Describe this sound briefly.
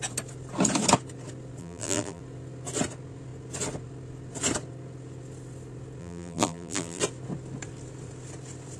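A sieve and a spoon clinking and scraping against a glass mixing bowl as flour is sifted and stirred into a batter.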